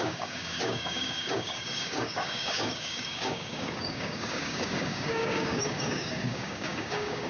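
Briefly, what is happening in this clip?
Ex-Canadian National 2-6-0 steam locomotive No. 89 passing under load.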